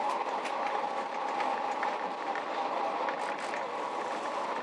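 Running noise inside a Kashima Rinkai Railway diesel railcar under way: a steady rumble with a steady whine and scattered sharp clicks from the wheels on the track.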